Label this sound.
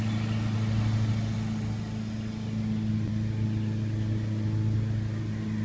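motor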